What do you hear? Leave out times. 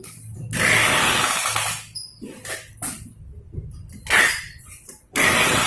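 Packing tape pulled off a handheld tape dispenser in several rasping strips.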